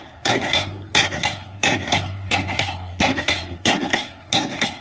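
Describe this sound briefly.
Pogo stick bouncing steadily on concrete.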